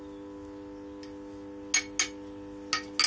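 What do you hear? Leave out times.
Steel parts clattering and clinking against a steel workbench top as they are handled and set in place.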